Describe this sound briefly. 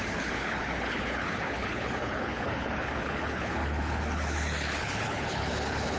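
Steady city road traffic.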